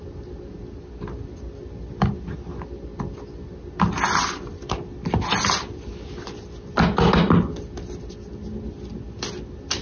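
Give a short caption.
A deck of playing cards being handled.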